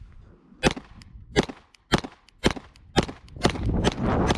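Rapid string of 9mm shots from a Glock 17 Gen 5 pistol fitted with a compensator, about half a second apart, starting about a second in. Strong wind buffets the microphone under the shots, growing louder in the second half.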